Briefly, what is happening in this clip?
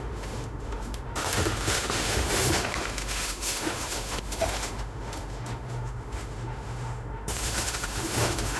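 Kraft packing paper and honeycomb paper wrap rustling and crinkling in several bursts as they are pulled out of a cardboard box.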